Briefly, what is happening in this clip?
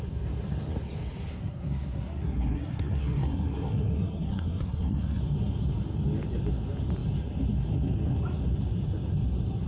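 Passenger train running: a steady low rumble of the carriage and its wheels on the rails.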